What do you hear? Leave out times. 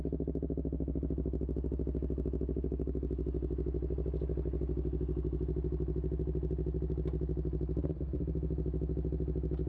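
Yamaha MT-25's 250 cc parallel-twin engine running through an aftermarket R9 H2 full-system exhaust.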